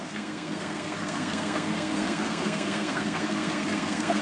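Water in a plastic tub of koi sloshing and churning steadily as gloved hands hold and move a fish, over a steady low hum.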